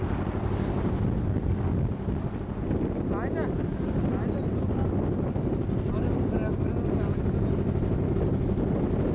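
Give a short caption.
A boat's engine running steadily under way, with wind buffeting the microphone.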